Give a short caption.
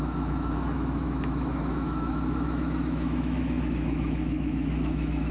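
Hot rod roadster's engine running steadily at low speed as the car drives slowly past.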